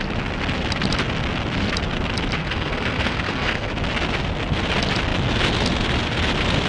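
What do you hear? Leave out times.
Mountain bike tyres crunching and rattling over a loose gravel dirt track, with steady wind noise buffeting the microphone and many small clicks and crackles of grit and stones throughout.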